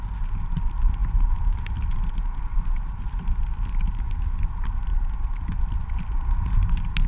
Siaudiniai, Lithuania, contact with tiny ice
lost hope for winter...but there were minus 1-2 degrees C last night, so it formed tiny ices on small rivers. contact microphone on the ice.